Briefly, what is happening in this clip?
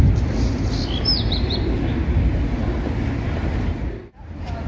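City street ambience: a steady rumble of traffic.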